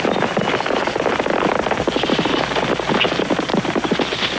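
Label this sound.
horse hooves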